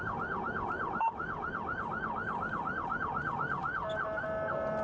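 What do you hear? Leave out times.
Police siren sounding: two long wail sweeps that rise quickly and fall slowly.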